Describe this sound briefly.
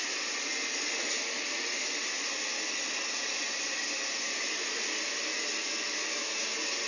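Electric kitchen blender running steadily at one speed, puréeing tomato, garlic and onion with water for a soup base.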